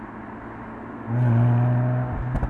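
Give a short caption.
Audi RS 4 Avant Competition Plus's 2.9-litre twin-turbo V6 pulling hard through the gears with the RS sports exhaust plus. The pitch climbs and falls back sharply at each upshift, several times, with sharp cracks on the shifts.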